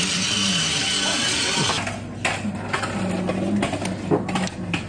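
Small geared motor of a battery-powered robotic toy spider whirring steadily as it walks. About one and a half seconds in, the whir stops and a few scattered sharp clicks and taps follow.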